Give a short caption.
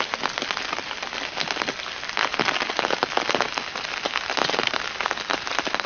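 Heavy rain falling, with many sharp drop impacts close by over a steady hiss.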